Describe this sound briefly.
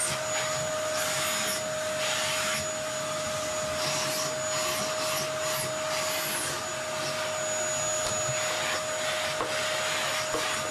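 Vacuum cleaner running steadily with a constant whine, its brush nozzle being drawn over a cat's fur; the rush of air swells and fades as the nozzle moves.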